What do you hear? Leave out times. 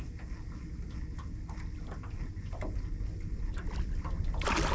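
Steady low rumble of wind and water around a small boat, with scattered small knocks.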